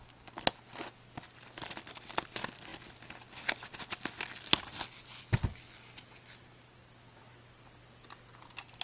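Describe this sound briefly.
Packaging of a box of 2007-08 Fleer Ultra hockey cards and its packs being torn open by hand: plastic and foil wrapping crinkling and tearing in irregular spells, with sharp taps of cardboard and cards.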